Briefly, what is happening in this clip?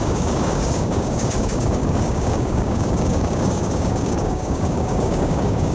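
Loud, steady wind buffeting the microphone over the running noise of an electric suburban train travelling at speed.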